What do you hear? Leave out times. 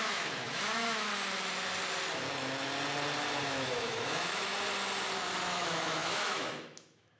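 Electric drill with a 10 mm bit boring into a wooden chair frame.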